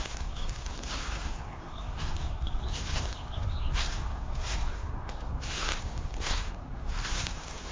little island, river drava, melje - dry grass and poplar leaves, sand, walk